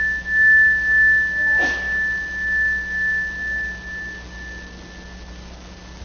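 A small meditation bell rings out after a single strike, one clear high tone with a slow pulsing waver, fading away over about five seconds. It closes a guided meditation. There is a faint brief noise about one and a half seconds in.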